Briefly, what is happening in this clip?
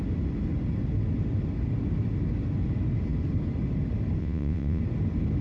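Steady, low rumble of a jet airliner's engines and airflow inside the cabin at a window seat during the landing approach, flaps extended.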